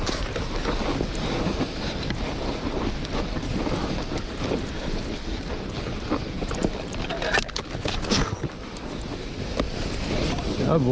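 Wind rushing over the camera microphone and tyres rolling through snow as a mountain bike is ridden along a snowy trail, with a few brief knocks from the bike about seven and a half to eight and a half seconds in.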